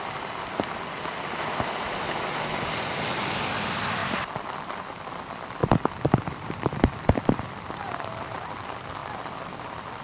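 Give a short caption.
Heavy rain and water spray hissing as a pickup truck drives through a flooded street.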